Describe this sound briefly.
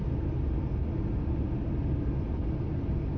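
Twin-engine wide-body airliner's jet engines running across the airfield, a steady low rumble.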